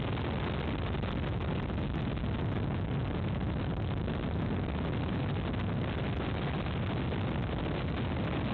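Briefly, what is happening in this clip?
Helicopter cabin noise from inside the aircraft in flight: the engine and rotor running loud and steady without a break.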